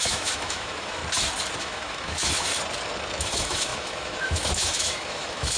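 Someone bouncing steadily on a trampoline: six landings on the mat, about one a second, each a thump with a bright rattle from the frame and springs.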